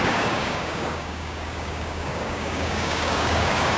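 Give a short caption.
Ocean surf washing onto a shore, four slow waves that each swell and fade.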